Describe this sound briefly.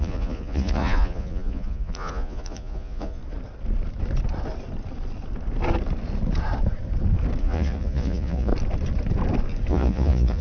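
Wind buffeting the microphone during a fast descent on a Cube Stereo full-suspension mountain bike, with tyres running over a dirt trail and the bike knocking and rattling over bumps and roots.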